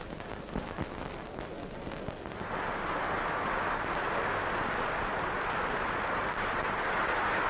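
Audience applauding, the clapping building up to a steady level after a few sharp knocks in the first second.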